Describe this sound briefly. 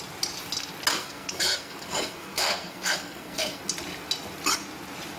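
Steel spoon stirring and scraping dry, crumbly rava upma around a metal kadhai.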